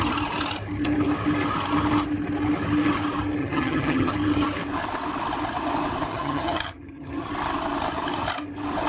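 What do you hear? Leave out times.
Wood lathe running with a steady motor hum while a turning tool cuts the face of a spinning disc of glued-together firewood pieces, a continuous rasping scrape of steel on wood.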